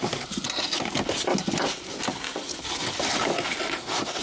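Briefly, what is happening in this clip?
Irregular scraping and rustling of a nitrile-gloved hand rubbing on carpet while feeding the coilover damping-adjuster extender through the rear deck.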